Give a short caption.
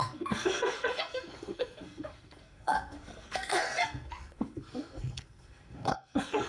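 A five-year-old child burping over and over.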